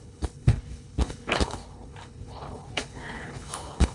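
Steam iron being pressed and shifted on fabric over a padded ironing table: a few light knocks, about four in the first two seconds and another at the end, with a faint soft rustle between them.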